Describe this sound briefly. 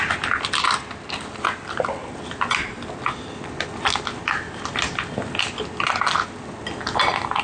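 Hands handling crisp lettuce leaves and rolling a rice-paper spring roll on a plate, close to the microphone: an irregular run of crisp crackles, rustles and light taps.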